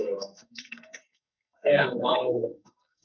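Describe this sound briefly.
Speech in two short stretches, with a few light clicks between them.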